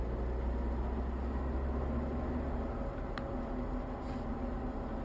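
A car driving on a wet road, heard from inside the cabin: a steady low engine rumble and tyre noise, with a single faint click about three seconds in.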